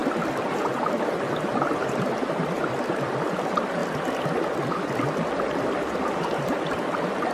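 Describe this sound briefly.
Steady running water, like a babbling stream, with many tiny splashes and trickles that do not change in level.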